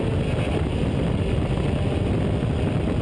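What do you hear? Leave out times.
Onboard sound of a vintage open-wheel race car under hard acceleration.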